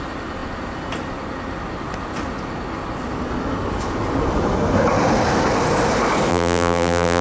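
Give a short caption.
GVB metro train standing at the platform with its doors open, its equipment humming steadily.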